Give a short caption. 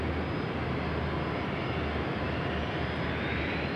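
Jet aircraft engines running, with a steady rushing noise that slowly grows louder.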